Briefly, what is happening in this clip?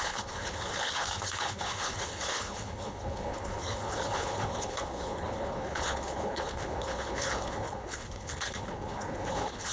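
Plastic packing wrap and bubble wrap being crumpled, crinkled and torn off by hand, in irregular crackles and rustles.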